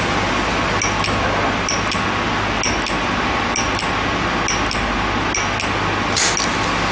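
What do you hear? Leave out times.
Metal flip-top lighter, its lid flicked open and snapped shut again and again by the thumb.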